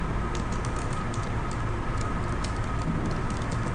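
Computer keyboard keys clicking in irregular, unhurried keystrokes as a command is typed, over a steady low background hum.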